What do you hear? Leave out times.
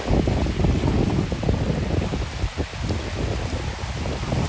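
Wind buffeting the microphone in gusts over small waves washing on a sandy beach.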